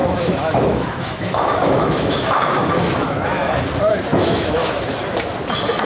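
Bowling-alley din: indistinct chatter of voices over the rumble of a bowling ball rolling down the lane and the clatter of pins.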